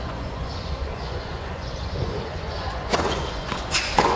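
Tennis ball struck by rackets on a hard court: a sharp hit of the serve about three seconds in, then another hit and a bounce within the next second, over faint crowd murmur.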